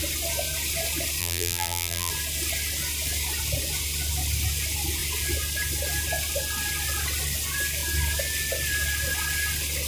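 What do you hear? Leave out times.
Riverboat's engine droning steadily under the rush of water along the hull, with faint voices in the background.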